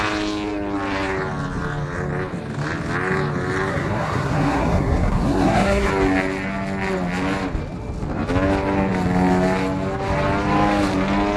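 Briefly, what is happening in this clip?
Pilot RC Extra 330LX model aerobatic plane's ZDZ 97cc two-stroke petrol engine with an RE3 tuned pipe, driving its propeller in flight.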